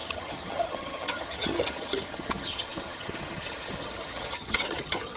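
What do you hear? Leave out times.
Small knife scraping and clicking against a carrot as it is peeled.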